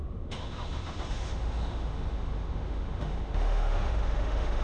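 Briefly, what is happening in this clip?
Chevrolet Colorado ZR2's Duramax diesel engine running as the truck creeps forward, growing louder as it comes closer.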